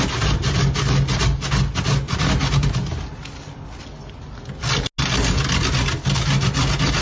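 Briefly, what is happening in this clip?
Radish being grated on a metal box grater: quick, rhythmic rasping strokes against the blades, stopping briefly a few times.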